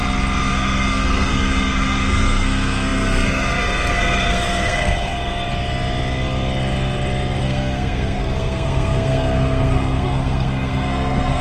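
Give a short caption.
Jeep Cherokee engine running steadily as it is driven slowly off-road.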